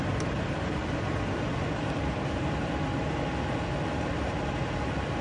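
96% propane gas furnace running while firing, a steady rushing hum of its burners and fans, with one light click under half a second in.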